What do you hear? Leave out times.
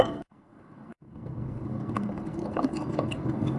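Glass mason jars and their lids being handled, with sharp clinks, taps and clicks of glass and metal, in a string of short separate clips, each with its own faint background hiss.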